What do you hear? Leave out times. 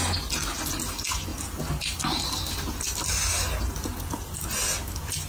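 Slurping wide noodles in soup.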